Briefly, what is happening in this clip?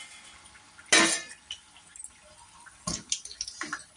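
Perforated steel skimmer knocking and scraping against an iron kadhai while kachoris are turned in deep-frying oil, over a faint steady sizzle.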